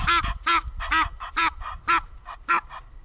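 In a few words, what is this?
goose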